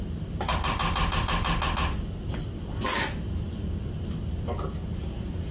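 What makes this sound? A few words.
spoon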